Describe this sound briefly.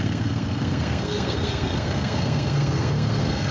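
A motor vehicle's engine running under way with a steady, rapid low pulse, amid city street traffic, heard from a moving vehicle.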